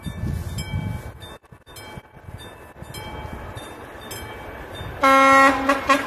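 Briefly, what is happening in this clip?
Two ZSSK class 460 electric multiple units passing one after the other.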